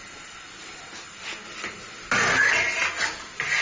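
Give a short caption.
Stainless steel colander clattering against the counter and the steel pots beside it as it is handled.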